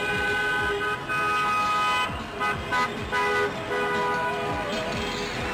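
Several car horns honking together from a passing convoy, long held tones overlapping one another, with a run of short toots near the middle.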